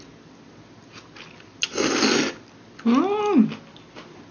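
A short hiss lasting about half a second, then a brief wordless vocal 'ooh' that rises and then falls in pitch.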